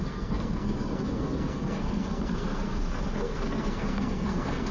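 Underfloor diesel engines of a first-generation diesel multiple unit idling steadily while the train stands still, a low, even running sound.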